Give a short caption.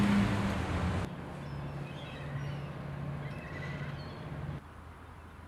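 Street traffic: a car engine running and rising in pitch as it accelerates past.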